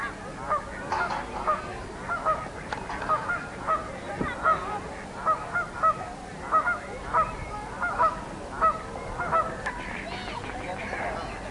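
Geese honking in a steady series, about two short honks a second, dying away near the end.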